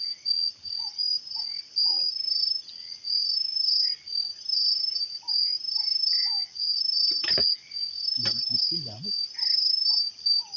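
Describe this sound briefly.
Night insects calling without a break.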